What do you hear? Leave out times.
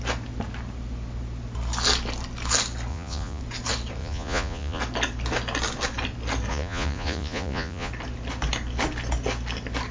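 Close-miked eating sounds: steady chewing and biting.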